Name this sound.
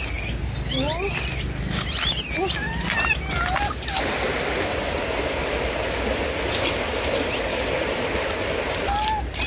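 animal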